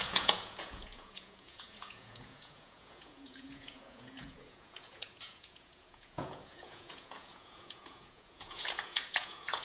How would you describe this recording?
Fred Martin in the Kanal: 100 kg of clay serve as negative shape for a cast of peoples faces. More than 60 neighbours and friends came to have their face casted in plaster. Der Kanal, Weisestr. 59